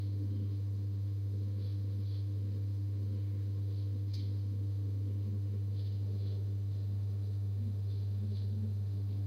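Aquarium pump humming steadily, with faint water bubbling and a few soft ticks.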